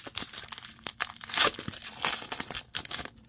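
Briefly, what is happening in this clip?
Foil wrapper of a Pokémon booster pack crinkling as it is handled and torn open.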